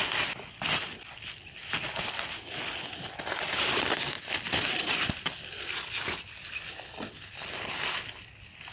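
Thin clear plastic bag crinkling and rustling in irregular spells as ridge gourds are handled and pushed into it.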